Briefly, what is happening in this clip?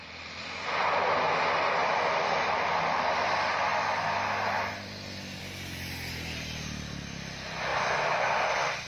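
De Havilland Canada DHC-6 Twin Otter's twin turboprop engines as the plane rolls down the runway and taxis in.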